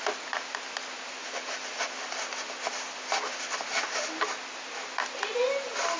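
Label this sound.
laptop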